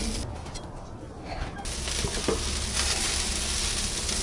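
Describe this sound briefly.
Oxtail pieces sizzling as they sear over hot wood coals on a braai grid.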